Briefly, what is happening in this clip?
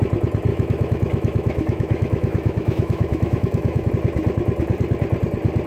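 Wheel Horse Raider 10 garden tractor's single-cylinder Kohler engine idling with a steady, rapid firing beat.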